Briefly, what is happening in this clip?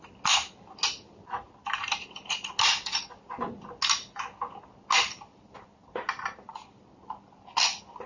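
Irregular clicks, knocks and scrapes of cables being plugged into the metal-cased Aiyima A07 MAX amplifier: RCA plugs pushed into the input jacks, banana plugs into the speaker binding posts and a DC plug into its socket. A handful of the clicks are louder than the rest.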